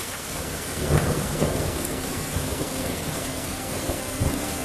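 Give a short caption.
Steady heavy rain with thunder.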